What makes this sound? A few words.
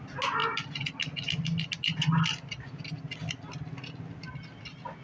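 metal parts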